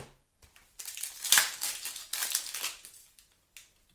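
Foil wrapper of a Prizm Draft Picks football card pack crinkling as it is torn open and pulled off the cards. The crackling starts about a second in and lasts about two seconds, then gives way to fainter card handling.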